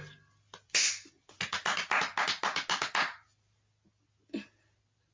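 Hands clapping: two loud single claps about a second apart, then a quick run of about a dozen claps that stops abruptly.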